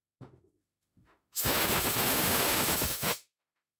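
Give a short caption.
Compressed-air blow gun blasting air through the oil holes of a chainsaw bar: two hissing blasts.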